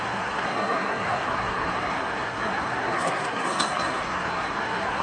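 Diesel engine of an NS 'Blauwe Engel' railcar idling steadily, with a few light metallic clinks about three to four seconds in.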